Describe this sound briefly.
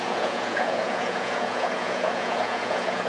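Aquarium pumps and circulating water: a steady rushing noise with a low, constant hum.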